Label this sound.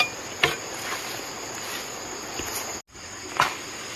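hoe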